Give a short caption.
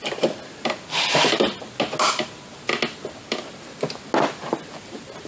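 Plastic and metal parts being handled and fitted back into a car's engine bay: irregular clicks and knocks with short stretches of rubbing and scraping.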